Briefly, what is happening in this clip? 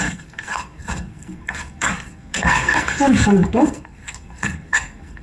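Metal spoon scraping and stirring soft curd cheese around the sides and bottom of an aluminium saucepan, in a quick irregular run of scrapes and clinks.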